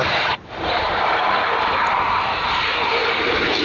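Steady rushing background noise carried over a video call's audio, cutting out briefly under half a second in.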